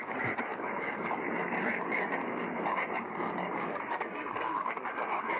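Radio receiver pulling in a weak, distant signal: a steady hiss of static and noise with no clear voice.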